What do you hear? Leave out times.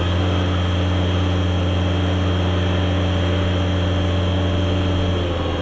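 Linde H30T LPG forklift running at a raised, steady engine speed with the hydraulic pump under load and a steady high whine as the mast lifts the forks.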